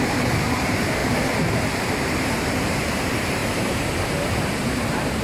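Steady rushing of whitewater river rapids.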